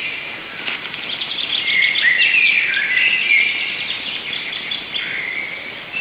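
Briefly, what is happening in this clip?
Several small songbirds singing and calling at once: overlapping chirps, warbles and fast trills.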